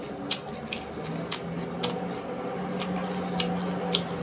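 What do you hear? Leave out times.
Close-up chewing and wet mouth sounds of a person eating rice and curry by hand, with frequent sharp smacks and clicks.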